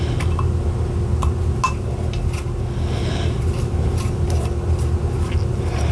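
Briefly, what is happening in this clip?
Small metallic clicks and clinks of a hex driver backing out an air rifle's trigger guard screws, and of the loose screws and guard being handled, over a steady low hum.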